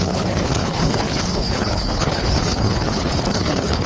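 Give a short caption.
A vehicle driving along at a steady pace: even road and engine noise with no change throughout.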